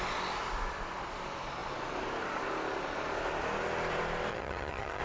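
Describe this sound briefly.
Wind rushing on the microphone over a Honda PCX 150 scooter's single-cylinder engine as it slows.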